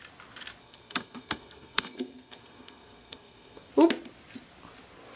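Plastic K'nex rods and connectors clicking and snapping as they are handled and fitted together, a scatter of small sharp clicks at irregular intervals.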